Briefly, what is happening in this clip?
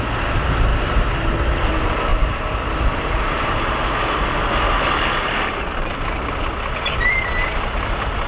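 Heavy diesel earthmoving machinery running with a steady engine rumble.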